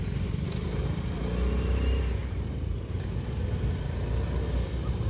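Road traffic: motor scooters and cars running and passing close by, a steady engine rumble.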